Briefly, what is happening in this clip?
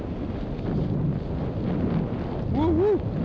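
Skis running and turning through deep powder snow, with a steady rush of wind over the helmet-mounted microphone.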